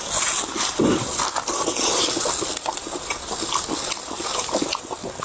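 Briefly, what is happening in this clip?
Close-miked eating sounds: wet chewing of mouthfuls of braised pork, noodles and lettuce, made up of many small irregular mouth clicks and crackles.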